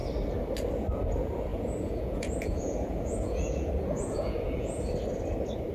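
A cat eating dry kibble, with a few sharp crunches, over a steady low outdoor background noise. Small birds chirp faintly and briefly in the background.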